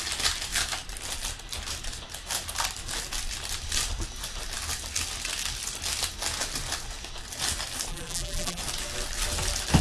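Trading cards and their packaging being handled: irregular crinkling and rustling with light clicks.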